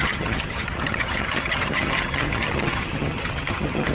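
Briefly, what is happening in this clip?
Wind buffeting the camera's microphone as a Specialized Kenevo mountain bike descends a dirt trail, with the tyres running over dirt and stones and the bike rattling and clattering over bumps.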